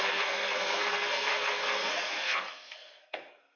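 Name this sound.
food chopper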